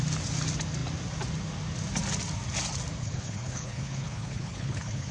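Steady low rumble of outdoor background noise, like distant motor traffic, with a few brief crackles about one and two to three seconds in.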